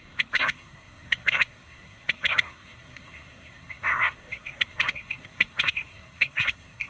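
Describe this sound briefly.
Common quail calling over and over.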